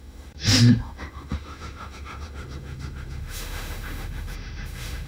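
A short, low vocal grunt about half a second in, then a husky's faint, quick rhythmic panting.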